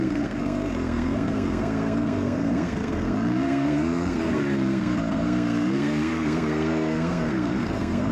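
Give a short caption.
Enduro motorcycle engine running under load, its pitch rising and falling again and again as the throttle opens and closes.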